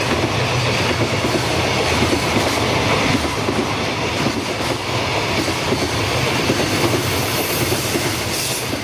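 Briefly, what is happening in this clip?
Electric-locomotive-hauled container freight train running past close by, its wheels clattering steadily over the rail joints in a clickety-clack.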